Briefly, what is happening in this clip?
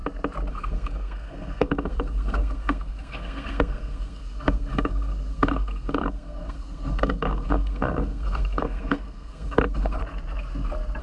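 Water rushing and splashing along the hulls of a Nacra 17 racing catamaran sailing fast under spinnaker, with frequent irregular slaps of waves against the hulls over a constant low rumble.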